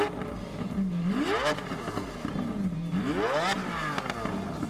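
Lamborghini Aventador S's 6.5-litre V12 blipped three times from idle, each rev rising quickly and dropping back to a steady idle. The third rev climbs highest.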